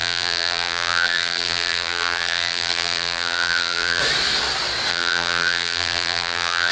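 Pioneer slot cars, a '67 Camaro and a '68 Mustang, running on the track. Their small electric motors make a high whine that rises and falls in pitch about every second and a half.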